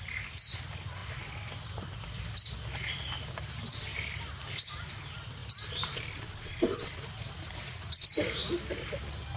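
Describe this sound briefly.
A bird chirping repeatedly.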